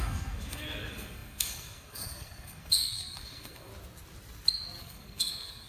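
Basketball game on a gym court: a hard bounce of the ball right at the start, then about five short, high-pitched squeaks of sneakers on the hardwood floor, over the low hum of the hall.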